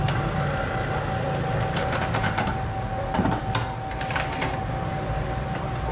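The lid of a Cuisinart waffle maker is shut down onto fresh batter with a few sharp metal clicks and knocks a little past halfway. Under it runs a steady kitchen hum with a thin steady whine.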